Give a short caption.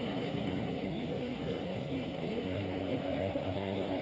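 Tarot T960 hexacopter's six electric motors and propellers buzzing steadily in flight, with small shifts in pitch.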